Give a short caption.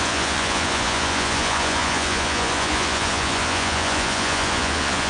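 Waterfall cascading over rocks into a pool: a steady, unbroken rush of falling water.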